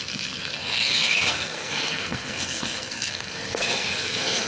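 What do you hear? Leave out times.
MN99S radio-controlled 4x4 crawler's small electric motor and gears whining in short bursts as it is throttled over dirt and grass, with tyres scuffing the ground and a few clicks.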